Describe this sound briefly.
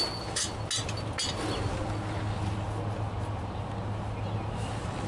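Steel hammer striking a truck's leaf spring pin to drive it out of the shackle.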